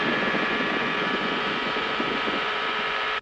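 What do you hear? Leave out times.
FlightStar ultralight's engine at full takeoff power: a steady buzz with a few held tones, picked up through the pilot's headset microphone.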